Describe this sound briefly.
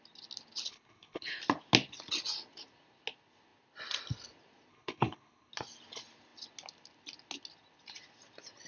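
Paper rustling with scattered small clicks as magazine cut-outs are handled and shuffled.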